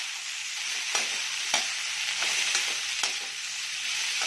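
Chopped cluster beans frying in a metal kadhai, a steady sizzle, with a perforated spatula scraping and clicking against the pan several times as it stirs the vegetables and spices.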